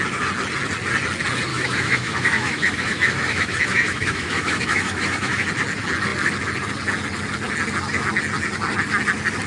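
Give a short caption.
A large flock of laying ducks quacking and chattering continuously, many birds calling over one another.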